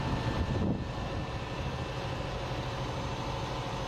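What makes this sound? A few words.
fire engine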